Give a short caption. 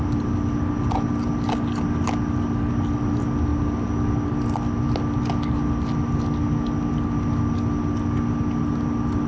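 Raccoon crunching dry food pellets from a metal bowl, with irregular sharp crunches and clicks throughout, over a steady mechanical hum.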